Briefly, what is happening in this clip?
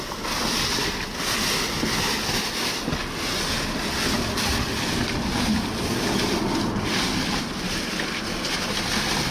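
Plastic trash bags and packaging rustling and crinkling as gloved hands dig through a dumpster. Items knock now and then as they are shifted, over a low rumble of wind on the microphone.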